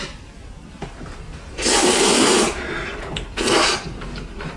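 A person slurping buckwheat soba noodles: one long, loud slurp about two seconds in, then a shorter one about a second later.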